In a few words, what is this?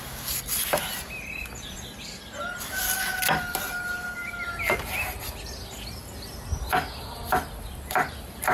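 sizzling oil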